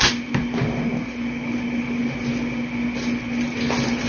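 Two quick clicks at the very start as costume jewelry is handled on a wooden table, then a quiet room with a faint, steady hum.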